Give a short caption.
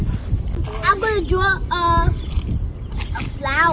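A young child's high voice making wordless calls.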